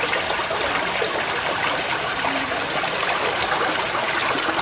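Water trickling steadily in a shallow stream.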